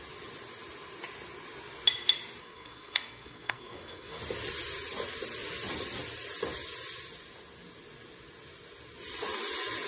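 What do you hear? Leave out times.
Onion and spice masala sizzling in a pressure cooker, with a few sharp clicks and scrapes of a wooden spoon against the pot as it is stirred.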